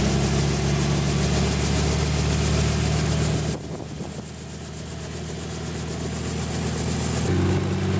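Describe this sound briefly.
Robinson R44 piston helicopter running up on the ground.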